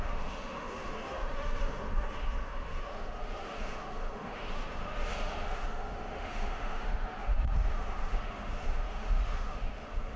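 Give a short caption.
Fixed-wing aircraft engines running loud and steady, with tones that waver slowly up and down.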